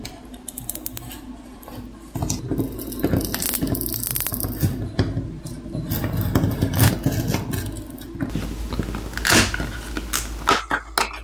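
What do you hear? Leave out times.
Blue plastic pry pick slid under the edge of a phone's back plate, with soft scraping, crackling and clicking as the heat-softened adhesive peels apart.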